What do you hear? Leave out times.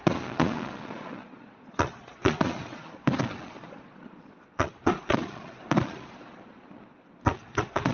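Aerial fireworks shells bursting.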